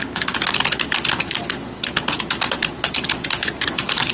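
Typing on a computer keyboard: a fast, irregular run of faint key clicks, with a brief pause about two seconds in.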